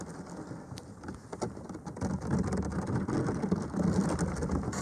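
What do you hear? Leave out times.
Thin sheets of broken river ice crackling and grinding against a drifting kayak's hull.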